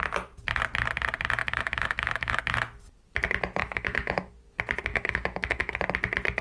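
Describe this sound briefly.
Typing on a Cidoo ABM081 Stellar mechanical keyboard: factory-lubed Cidoo Carda linear switches under MDA PBT keycaps in a foam-packed, gasket-mounted plastic case.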